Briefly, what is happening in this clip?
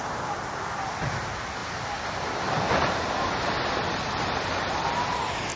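Heavy surf breaking and whitewater washing in.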